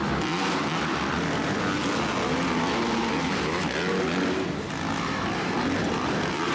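Several motocross dirt bikes racing together, their engines revving up and down over and over as the riders work the throttle through jumps and turns.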